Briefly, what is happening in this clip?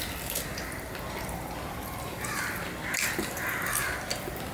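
Fingers mixing rice and curry on a steel plate, soft squelching with a few sharp clicks as fingertips knock against the metal.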